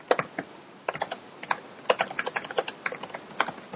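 Computer keyboard keys clicking as a short line of text is typed: a few separate keystrokes in the first second or so, then a quick run of keystrokes over the last two seconds.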